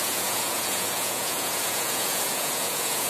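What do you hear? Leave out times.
Grain mill machinery running: a loud, steady mechanical din with a low hum underneath.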